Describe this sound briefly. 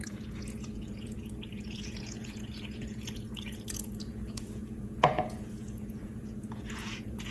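Pandan water trickling and dripping from a plastic measuring jug onto soaked sticky rice in a glass baking dish.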